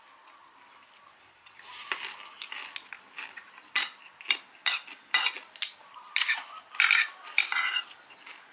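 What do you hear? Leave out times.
A metal spoon and fork scraping and clinking against a plate of food.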